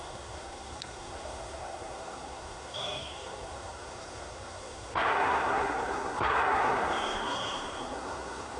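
Two distant gunshots a little over a second apart, each followed by a long rolling echo that fades over about two seconds.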